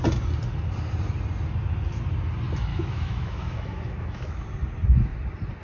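A low steady rumble inside a truck cab, with a few faint clicks and creaks and a soft thump about four and a half seconds in, as the camera is moved from the seats back toward the sleeper.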